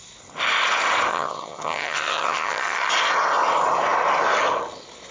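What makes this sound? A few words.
spray foam can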